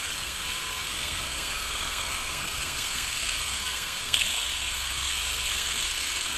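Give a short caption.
Steady hiss over a constant low hum, with no distinct events.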